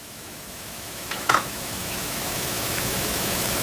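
Steady background hiss that grows gradually louder, with a single light click about one and a half seconds in.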